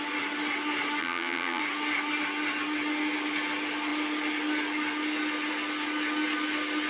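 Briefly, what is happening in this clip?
Philips 750 W mixer grinder running steadily with its stainless-steel jar, blending fruit and water into juice.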